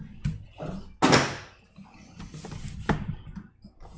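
Cardboard trading-card boxes being handled as the two mini boxes come out of the master box: a loud cardboard scrape about a second in and a few light knocks.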